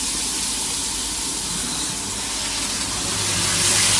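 Frying pan of chicken, onions and raisins in butter sizzling and hissing steadily after a splash of water, growing a little louder near the end.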